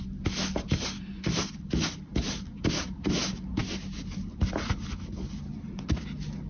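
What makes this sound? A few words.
paper towel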